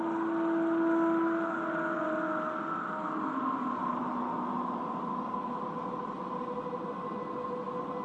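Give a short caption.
Eerie atmospheric soundtrack.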